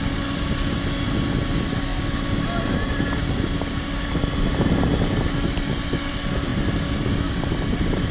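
Wind buffeting the microphone of a parasailer's camera as he is towed through the air: a steady, loud rush with a faint steady hum beneath it.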